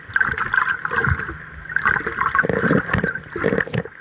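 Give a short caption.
Muffled underwater sound picked up by a submerged sports camera.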